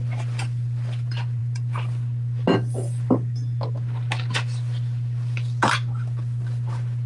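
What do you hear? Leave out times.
Light clicks and clinks of a stainless sublimation tumbler and craft supplies being handled on a bench.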